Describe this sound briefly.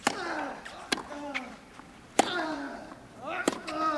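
Tennis rally on clay.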